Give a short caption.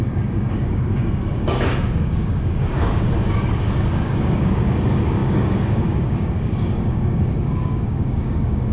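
MARTA rapid-transit railcar running at speed, heard from inside the car: a steady, loud low rumble of wheels on rail.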